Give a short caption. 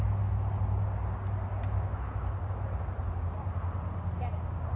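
Steady low rumble with an even hiss over it, outdoor background noise.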